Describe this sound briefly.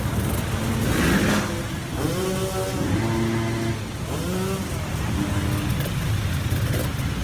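Several off-road dirt bike engines running at low speed as a column of bikes rolls slowly past close by, a steady rumble with small throttle blips.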